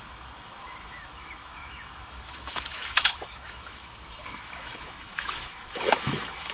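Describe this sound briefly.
A hooked fish splashing at the surface close to a landing net.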